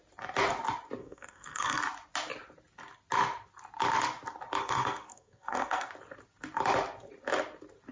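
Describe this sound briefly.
Dry, medium-hard lump chalk being bitten off and chewed with the mouth.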